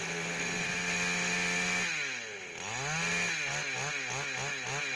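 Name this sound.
chainsaw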